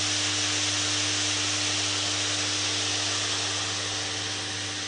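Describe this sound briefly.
Mori Seiki MT-1500SZ CNC turn-mill center running, with a steady hum and whine from its spindle drive over a broad machine hiss.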